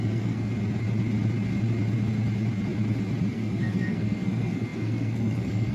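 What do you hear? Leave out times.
Airport apron transfer coach running, a steady low engine hum with a faint high whine throughout, heard from inside the bus.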